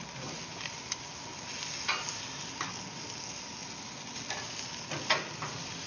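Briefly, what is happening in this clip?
Vegetables sizzling on a hot grill grate, a steady hiss, with a few sharp clicks of metal tongs against the grate as pepper strips are laid on.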